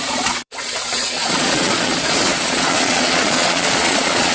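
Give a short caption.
Outdoor ambience: a steady faint rush like trickling water.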